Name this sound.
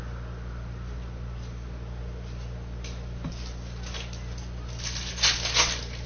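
card pack wrapper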